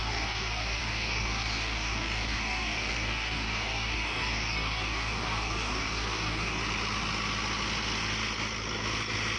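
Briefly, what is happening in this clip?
Mahindra Arjun Novo 4WD tractor's diesel engine running steadily at constant speed, working a rotary tiller through wet paddy-field mud.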